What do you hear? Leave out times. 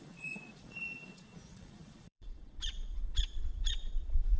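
Three bird recordings in succession.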